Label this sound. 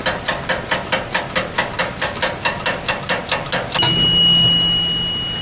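oven timer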